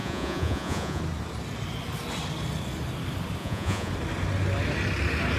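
Road traffic passing close by: the steady engine hum and tyre noise of a pickup truck going past, then a city bus approaching, louder near the end.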